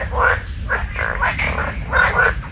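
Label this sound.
frog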